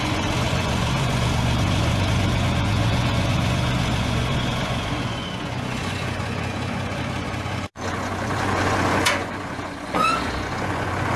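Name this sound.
truck engine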